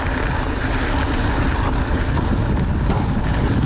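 Steady rush of wind on the microphone mixed with mountain bike tyres rolling fast over a gravel road, with small knocks and rattles from the bike over the bumps.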